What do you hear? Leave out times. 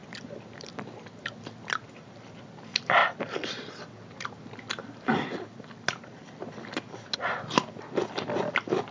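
Close-up mouth sounds of two people eating curry and rice by hand: wet chewing, lip smacks and irregular bites.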